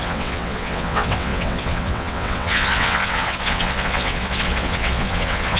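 Oil sizzling and crackling around small fish balls deep-frying in a wok. The hiss swells louder about halfway through, then eases.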